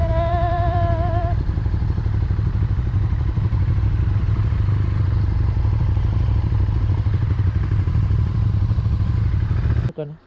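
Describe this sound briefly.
Motorcycle riding noise: the V-twin engine of a KTM 1290 Super Duke R running at road speed, with heavy wind rumble on the microphone.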